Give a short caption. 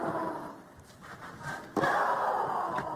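Tennis match sound: a few sharp racket-on-ball hits over arena crowd noise.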